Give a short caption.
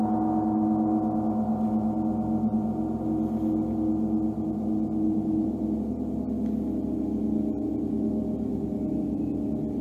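Large hanging gongs played in a sound bath, giving a continuous wash of overlapping low, sustained tones.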